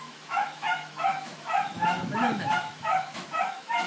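A baby laughing in a quick string of high-pitched bursts, about three a second.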